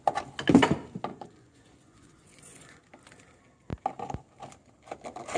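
Irregular clatter of hard objects being handled and knocked together: a flurry of clicks and knocks about half a second in, then another run of them from about four seconds on.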